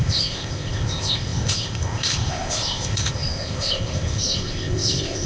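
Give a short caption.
Small birds chirping over and over in the background above a low steady hum.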